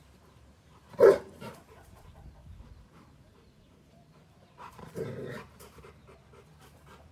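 Rottweiler giving one short, deep, loud bark about a second in, with a weaker one just after. A longer, quieter sound follows about four and a half seconds in.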